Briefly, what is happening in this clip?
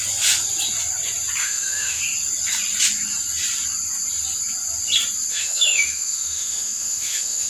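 Steady, high-pitched drone of insects, with short bird chirps scattered through it and occasional light clicks and taps.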